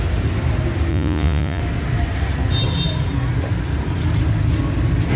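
Steady low rumble of street traffic, with a brief high beep about two and a half seconds in.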